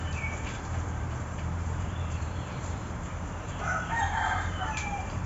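A rooster crows once, about four seconds in, for about a second, over a steady low hum. A few short high chirps come before and after it.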